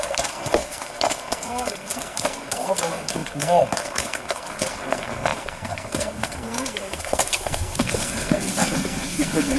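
Horses' hooves clopping at a walk on a dirt forest track, in irregular sharp clicks as the riders pass close by. Faint voices are heard between the hoof beats.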